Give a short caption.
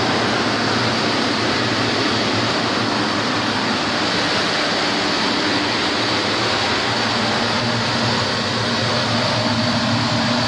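E60-H textile comber and surrounding mill machinery running: a steady, loud mechanical din with a constant hum and a thin high whine.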